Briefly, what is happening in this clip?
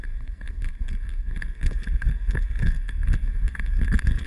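Wind buffeting the microphone as a snowboard scrapes and chatters down a tracked-up groomed slope.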